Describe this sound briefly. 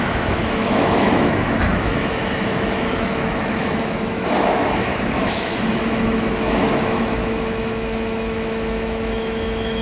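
PET preform injection moulding machine running, a steady hum carrying two steady tones. Several short bursts of hissing come through it.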